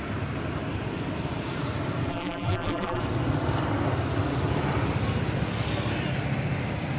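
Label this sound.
traffic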